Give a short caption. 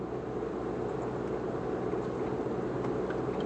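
Mazda Scrum Wagon kei van driving at steady speed, heard inside the cabin: a steady engine hum under tyre and road noise.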